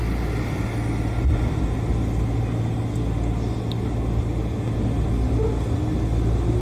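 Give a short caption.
Electric commuter train running on the rails, heard from just behind the driver's cab: a steady rumble of wheels and running gear that grows gradually louder.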